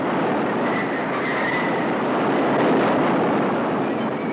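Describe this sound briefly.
Train running along the track at a steady pace, with a dense rumble of wheels and rails.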